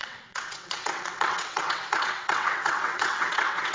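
Applause: a group of people clapping, the claps building over the first second and carrying on steadily.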